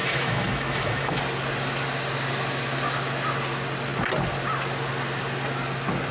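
A vehicle engine idling steadily with a low hum: the truck supplying the jump start. One sharp knock comes about four seconds in.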